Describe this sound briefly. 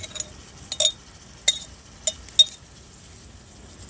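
Sharp clinks of a metal knife knocking on the mouth of a glass sardine jar as the fish and oil are tipped out into a cooking pot: about eight separate clinks, spread unevenly, each with a short ring.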